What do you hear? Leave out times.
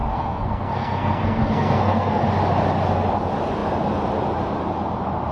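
Freightliner Cascadia semi-truck passing at highway speed: steady tyre noise and diesel engine, swelling slightly as it goes by.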